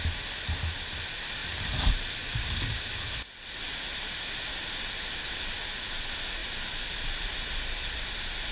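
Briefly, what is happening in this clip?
Fast mountain stream rushing over rocks, a steady hiss of water.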